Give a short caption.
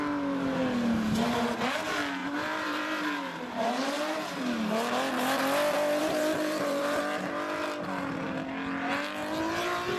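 Race car engine revving hard, its pitch repeatedly climbing and falling as the throttle is lifted and reapplied through tight turns.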